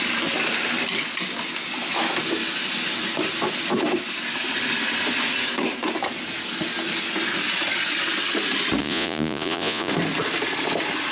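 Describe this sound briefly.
Water running into a kitchen sink and down its drain line, which has just been snaked to clear a grease clog, with scattered knocks and clatter.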